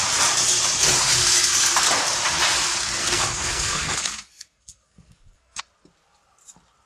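Electric garage door opener running as the door rises, a steady mechanical rumble and rattle that cuts off suddenly a little past halfway as the door reaches the top. After that there are only a few faint clicks.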